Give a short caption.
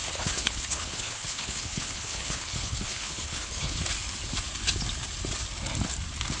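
A wheelbarrow loaded with rolls of sod being pushed along on foot: irregular crunching and clattering of the wheel, frame and footsteps over gravel.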